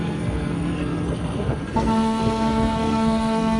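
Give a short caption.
Kenworth W900L's Cummins N14 diesel running as the truck drives, heard inside the cab.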